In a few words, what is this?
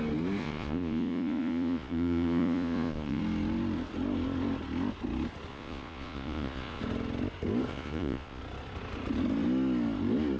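motorcycle engine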